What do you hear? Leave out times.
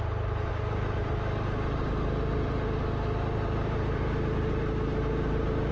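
Motorcycle engine running steadily while riding, over a constant rushing noise.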